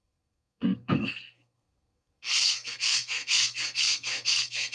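A quick double cough about half a second in. Then rapid, rhythmic forced breathing through the nose, about four short sharp breaths a second, the quick-and-short breath of a yogic breathing exercise (bhastrika-style).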